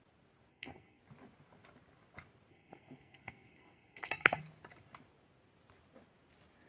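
Handling sounds: scattered sharp clicks and knocks of tools and wood being moved about, with one sharp click about half a second in and a louder quick cluster of knocks about halfway through.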